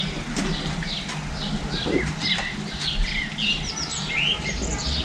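Small birds chirping faintly in the background, a run of many short, high chirps and twitters, over a faint steady low hum.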